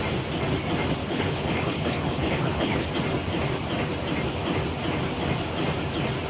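Screw-making machine running with a steady rhythmic clatter, small steel screw blanks dropping from its chute into a metal bowl.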